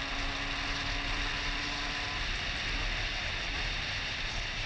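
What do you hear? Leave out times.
Two-stroke Minarelli AM6 moped engine fitted with an 88 cc Top aluminium cylinder kit, pulling hard under acceleration.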